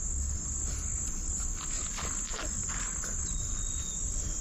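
Insects chirring steadily in a high, even drone, with a few faint clicks about halfway through.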